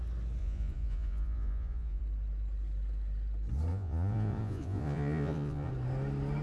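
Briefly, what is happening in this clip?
Tofaş Şahin car engine and exhaust revving under hard driving.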